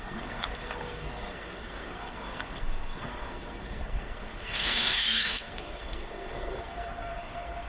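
A short scraping hiss about four and a half seconds in, lasting under a second, from a pallet-wood board being slid against wood as the chair frame is positioned; a light tap of wood near the start, over faint background quiet.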